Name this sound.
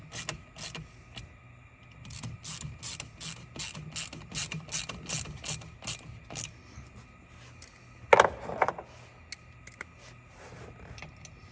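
ratchet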